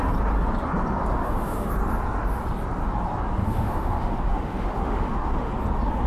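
City street traffic noise: a steady rumble and hum of passing vehicles.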